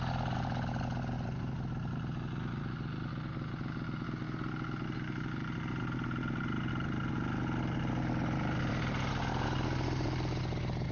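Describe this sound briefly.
Kubota TL 800 two-wheel hand tractor's single-cylinder diesel engine running steadily under load. It is dragging a wooden levelling board through shallow paddy mud, and its pitch and loudness swell and ease a little as it works.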